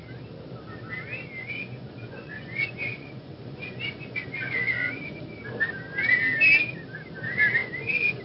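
Someone whistling a wandering, warbling tune over the steady hiss of an old film soundtrack. It grows louder from about four and a half seconds in.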